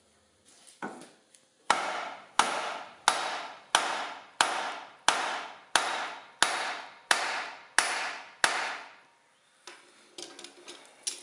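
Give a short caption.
Heavy hammer striking a red-hot rivet in a steel beam, forming its domed head.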